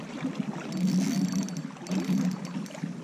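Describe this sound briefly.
Flowing river water with rustling and handling noise from hands on the fishing rod and reel.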